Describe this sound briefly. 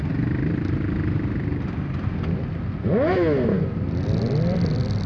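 Motorcycle engines idling and running slowly in a dense pack.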